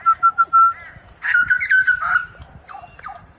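Butcherbird singing: a run of clear whistled notes, then a louder, fuller phrase about one and a half seconds in, then a few fainter notes.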